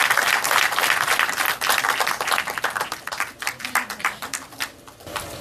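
Audience applauding: dense clapping that thins to a few scattered claps and dies away about five seconds in.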